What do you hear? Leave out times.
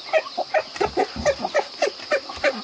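Chickens clucking in a quick, repeated series of short calls.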